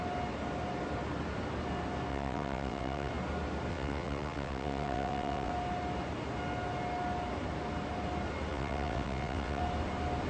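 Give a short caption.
Ship's engine-room machinery running steadily: a dense rumble and hiss with a high whine that wavers in and out.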